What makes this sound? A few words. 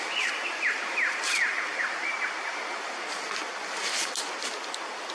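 bird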